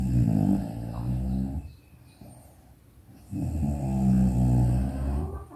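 A sleeping woman snoring: two long snores of about two seconds each, with a quiet pause between them.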